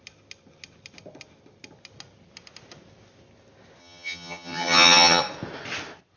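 Metal scraping and clanking with a short metallic ring, about two seconds long and loudest about five seconds in, as the red-hot leaf-spring bar is worked in the vise jaws. Faint, rapid ticking comes before it.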